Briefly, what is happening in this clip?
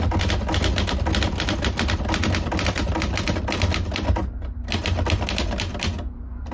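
Everest K2 manual typewriter being typed on quickly.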